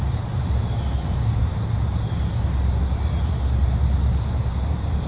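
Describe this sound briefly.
Crickets chirping in a steady, unbroken high-pitched chorus, over a low, steady rumble.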